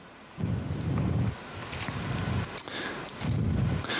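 Handling noise on a handheld microphone: low rumbling in two stretches, starting about half a second in and again near the end, with a few faint clicks.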